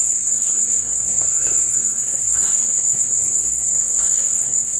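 Insects trilling steadily in a constant high-pitched chorus, with a second, faster pulsing trill above it.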